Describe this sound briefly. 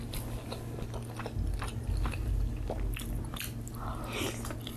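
Close-miked eating of rice and butter chicken curry by hand: steady chewing with many small wet mouth clicks, and the soft squish of fingers through saucy rice. A low steady hum runs underneath.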